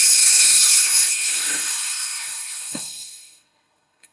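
Dremel rotary tool with a sanding attachment running against a glass LED bulb. It is switched off about one and a half seconds in, and its whine falls away as it spins down over the next two seconds. A few short clinks come near the end.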